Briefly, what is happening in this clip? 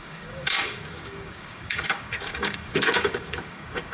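Irregular sharp metal clicks and clinks of bolts, nuts and hand tools being handled while fitting a snowblower's cutting edge.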